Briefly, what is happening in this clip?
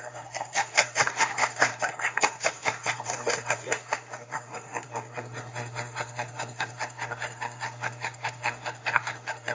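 Electric multi-function vegetable cutter dicing carrots and potatoes.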